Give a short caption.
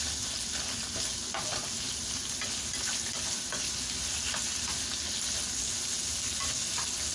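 Chopped vegetables and smoked turkey sizzling in a nonstick frying pan, a steady hiss.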